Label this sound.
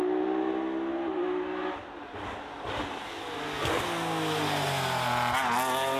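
rally car engine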